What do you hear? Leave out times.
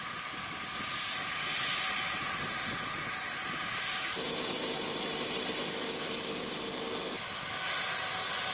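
Steady machinery noise from a military vehicle, changing abruptly several times as the footage cuts.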